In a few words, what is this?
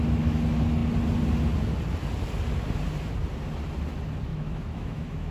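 boat engine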